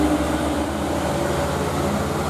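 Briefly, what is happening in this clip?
Heavily loaded light-duty diesel dump trucks climbing a steep hill. Their engines strain under the sand load, and the pitch rises and falls again and again as they rev and change gear, over steady road-traffic noise.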